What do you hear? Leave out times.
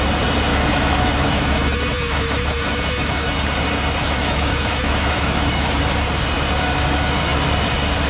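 Rover 1S60 60 hp gas turbine running steadily under load while the tractor pulls a rototiller, a continuous jet-like rush with a steady high whine on top.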